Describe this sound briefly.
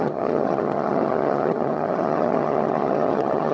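Honda CBR250R motorcycle on the move: a steady rush of engine, road and wind noise, with no clear changes in speed.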